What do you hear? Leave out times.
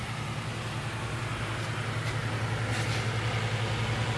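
Wood lathe running with a bowl spinning on its chuck: a steady low motor hum under a hiss.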